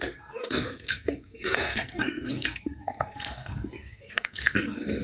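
Spoon and fork clinking and scraping on a plate as food is scooped up, with several sharp clinks, the loudest near the start. Close-up chewing and mouth sounds run between the clinks.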